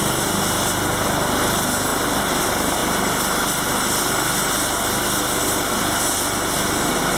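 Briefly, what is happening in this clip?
AgustaWestland AW139 helicopter running on the ground, its twin turboshaft engines and main rotor turning steadily at a constant pitch.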